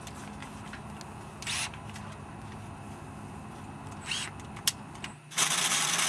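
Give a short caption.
Cordless drill spinning a 2¾-inch hole saw in a tube notcher, cutting a notch into a 1.5-inch tube.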